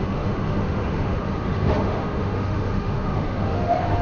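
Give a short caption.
Steady low hum of a suburban electric train standing at a station platform, its rooftop equipment running, over general station noise.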